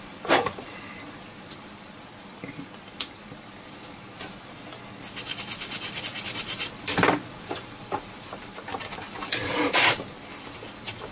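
A cloth rubbing a freshly cleaned circuit board dry. About halfway through comes a quick run of rapid rubbing strokes lasting about a second and a half, with scattered short rustles and knocks around it.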